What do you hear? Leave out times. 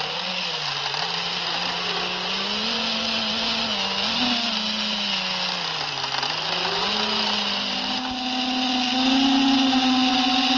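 FPV quadcopter's brushless motors and propellers whining, heard from the onboard camera.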